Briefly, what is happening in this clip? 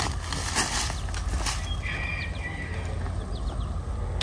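Grapevine leaves rustling.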